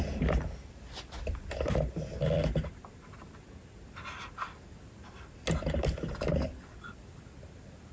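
Handling noise: two brief spells of scraping, rustling and knocks, each with one sharp click, as the opened metal-cased antenna controller is moved about in the hand.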